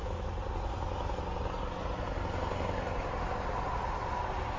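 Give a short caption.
Scania 164 L 580's V8 diesel with an open exhaust pipe running as the truck drives along.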